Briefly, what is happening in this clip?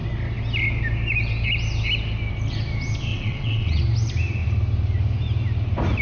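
Water sloshing in a plastic basin and a plastic bag crinkling as toy figures are washed by hand, over a steady low hum.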